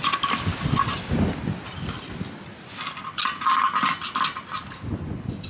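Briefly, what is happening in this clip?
Lumps of ashed charcoal clinking and crunching and wooden slats knocking and scraping in a metal fire bowl as clay spindle whorls are picked up with the slats and set down on the embers.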